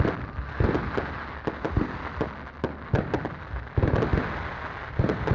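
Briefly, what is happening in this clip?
Aerial fireworks display: a dense, unbroken run of bangs and crackling from shells bursting one after another.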